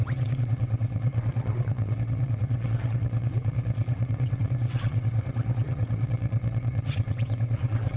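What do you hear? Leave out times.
Motorcycle engine idling with a steady low throb, with a few brief sharp clicks and clanks over it.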